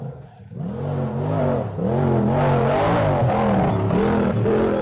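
Side-by-side UTV rock bouncer's engine revving hard in repeated throttle bursts as it bounces up a steep dirt hill, its pitch rising and falling about twice a second. It gets louder about a second in and is very loud from about two seconds on.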